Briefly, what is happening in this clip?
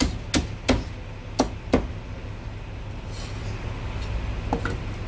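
Chinese cleaver chopping through marinated goose onto a wooden chopping block.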